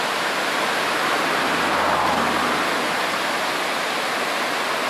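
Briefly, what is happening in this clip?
Fast, muddy river rushing over rocks in whitewater, a steady noise of water.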